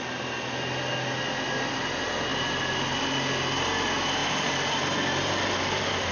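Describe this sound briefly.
Citroën 2CV van's air-cooled flat-twin engine running as the van drives slowly past and away.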